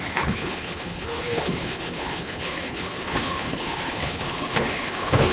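Felt-tip markers rubbing and scratching on paper in quick, repeated colouring strokes, a soft steady scribbling. A dull low bump sounds near the end.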